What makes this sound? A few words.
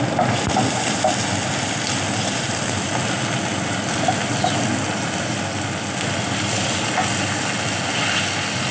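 frying food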